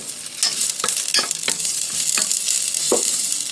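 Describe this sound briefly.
Sliced onions sizzling in olive oil in a copper sauté pan over high heat as they brown, stirred with a wooden spatula that scrapes and knocks against the pan now and then.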